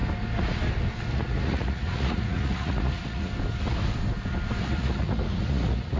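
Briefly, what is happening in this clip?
Heavy wind buffeting the microphone, a dense fluctuating rumble, over the running of a motorboat on open water.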